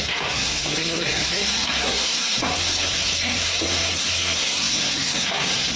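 Sliced onions and green chillies sizzling in hot oil in a large stainless steel pot, stirred with a long-handled spatula that scrapes along the pot now and then.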